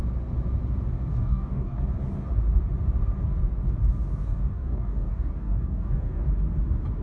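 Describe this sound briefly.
Renault Clio IV's 1.5 dCi diesel engine and tyre and road noise, heard from inside the cabin while driving, as a steady low rumble.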